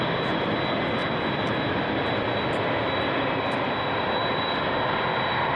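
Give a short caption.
Boeing 747-400 freighter's four turbofan engines at takeoff power during the takeoff roll.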